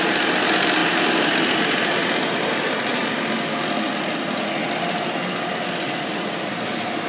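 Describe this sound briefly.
Milltronics VK3 CNC vertical mill running a program, spindle turning at about 2400 RPM in high gear while the head and saddle move.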